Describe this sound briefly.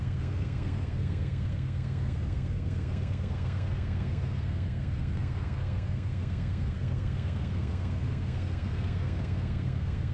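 Motorcycle cruising at steady highway speed: a constant low engine drone under heavy wind rush on the bike-mounted camera's microphone.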